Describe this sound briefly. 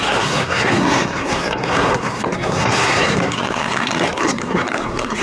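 Plastic zip-lock parts bags crinkling and rustling as they are handled and lifted out of a cardboard box, with irregular crackles and some cardboard scraping.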